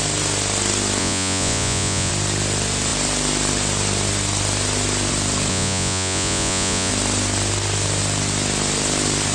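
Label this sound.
drone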